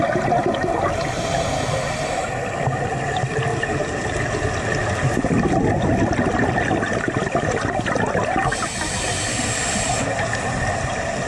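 Underwater sound of a scuba diver breathing through a regulator: a hissing inhalation about a second in and another about eight and a half seconds in, with bubbling, gurgling exhalation and water rumble between.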